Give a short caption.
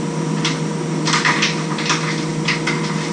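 Kitchen handling sounds: light clinks, taps and knocks of utensils and pots being worked at a counter, over a steady low hum. A few heavier thumps stand out.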